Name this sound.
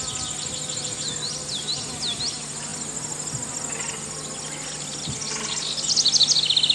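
insects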